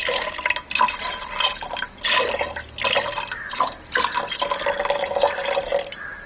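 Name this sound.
pouring water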